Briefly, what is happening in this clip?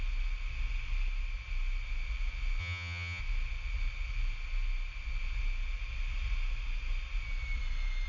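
North American F-100 Super Sabre's Pratt & Whitney J57 turbojet running with a loud high whine over a low rumble. The whine holds steady.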